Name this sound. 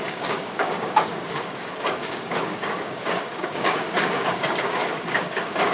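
hail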